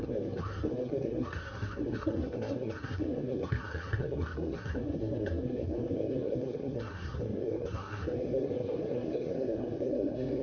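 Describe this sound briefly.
Steady low machine roar filling the shop.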